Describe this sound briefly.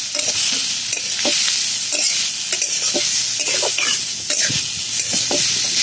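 Chopped vegetables frying in hot oil in a metal kadhai.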